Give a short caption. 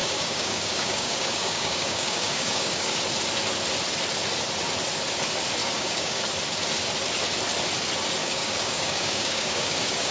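Heavy downpour: a steady roar of rain with water pouring off a roof edge in streams.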